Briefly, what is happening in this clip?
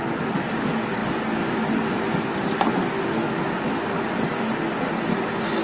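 Prismacolor coloured pencil scratching faintly on UArt sanded paper in quick runs of short strokes.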